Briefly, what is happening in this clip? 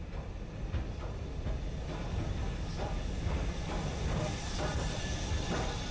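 LMS Black 5 steam locomotive No. 5025 rolling past into a station platform.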